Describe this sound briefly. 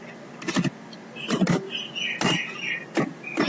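Computer keyboard being typed on: about a dozen irregular keystroke clicks in short runs with pauses between them.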